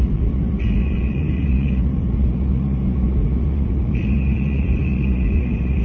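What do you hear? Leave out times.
Steady airliner cabin noise on the approach to land: a deep rumble of the jet engines and airflow.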